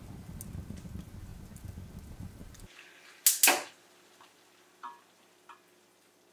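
A fire burning in a fireplace with a low rumble and occasional crackles, cut off suddenly about two and a half seconds in. Then metal kitchen tongs clank twice against a pot as corn on the cob is lifted out, followed by a couple of lighter taps.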